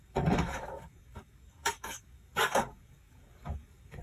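A brief rustle, then a few light separate clicks: the cutting plates of a die-cutting machine being taken apart by hand and a thin metal heart-border die and the freshly cut paper strip lifted off.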